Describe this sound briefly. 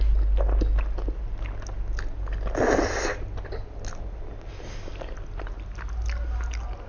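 A person eating black bean sauce noodles.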